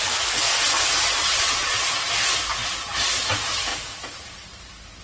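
Water sizzling and hissing as it boils off on hot ghee and browned onion–ginger-garlic paste in a stainless steel kadai on high flame, deglazing the pan. The hiss starts suddenly and fades over a few seconds, with a few scrapes of a slotted steel spoon stirring.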